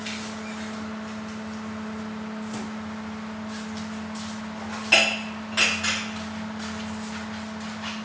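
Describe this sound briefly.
A steady, even hum, like an appliance motor running, with a few sharp knocks and clatters.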